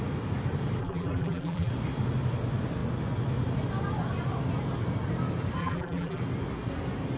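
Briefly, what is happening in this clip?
Steady convenience-store room noise: a continuous low hum, such as from refrigerated display cases, with a faint murmur of voices and a few brief faint tones.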